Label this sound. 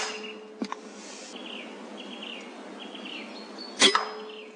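air rifle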